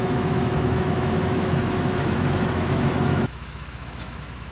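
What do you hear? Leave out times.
A John Deere 5075E tractor's diesel engine runs steadily under load with a steady tone on top as its front loader dumps soil into a dump truck.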